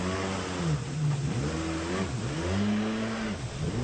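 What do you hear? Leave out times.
Yamaha WaveRunner jet ski engine running at speed.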